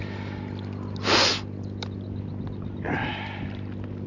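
Steady hum of a small boat motor. A short, loud hiss cuts in about a second in, and a softer rush follows near three seconds.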